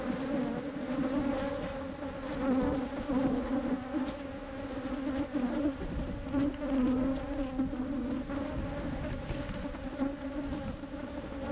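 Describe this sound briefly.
Many wild honey bees buzzing loudly around their nest in a hole in the ground, stirred up by smoke from a bee smoker. A dense, steady hum that swells and dips.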